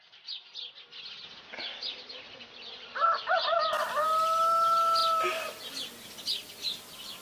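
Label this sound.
rooster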